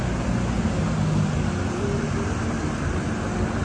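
Steady road traffic with vehicles driving slowly through floodwater on a flooded road: engines running with a low hum under a constant wash of tyre and water noise.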